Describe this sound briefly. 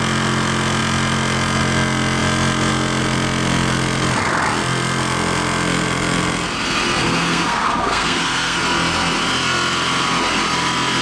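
A motor running steadily.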